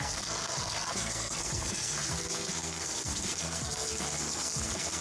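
Hot water from a bathtub spout pouring steadily into a drinking glass held under the stream, splashing into the glass.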